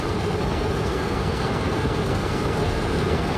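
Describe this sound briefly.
John Deere X9 1100 combine harvester running under load while harvesting: its 13.6-litre diesel engine and threshing machinery make a dense, steady drone with a few steady whining tones.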